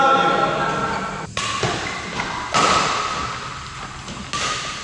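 Badminton rally: a racket strikes the shuttlecock three times, each a sharp smack that rings out through the hall, with a voice sounding at the start.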